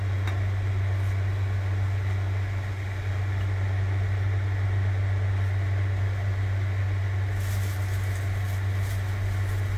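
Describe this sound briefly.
Steady low mechanical hum of kitchen equipment running, unchanging throughout.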